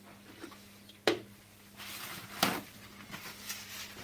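Handling a plastic citrus juicer on a kitchen counter: a sharp click about a second in, then scraping and a knock around the middle, over a steady low hum.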